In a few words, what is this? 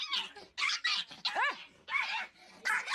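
dog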